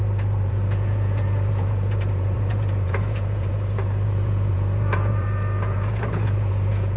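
JCB 3DX backhoe loader's diesel engine running with a faint steady low hum while it digs and loads, with scattered light clicks and ticks and a short high whine just past five seconds in.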